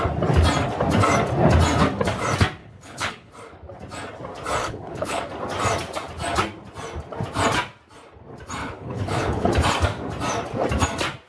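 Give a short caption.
Twin-cylinder slide-valve gas engine with flame ignition running, a rapid string of sharp exhaust and valve-gear knocks.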